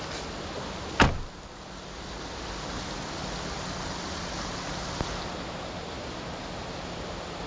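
A car door slams shut about a second in, over the steady rush of a shallow creek running over rocks.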